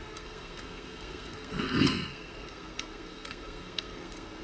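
A few faint clicks as a screw is driven by hand with a screwdriver into a 3D-printed plastic case part, over a steady low background hum. About two seconds in, a short vocal sound from the person doing the work.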